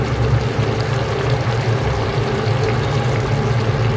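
Pot of chicken and bottle gourd stew simmering on a gas stove, with small bubbling ticks over a steady low hum.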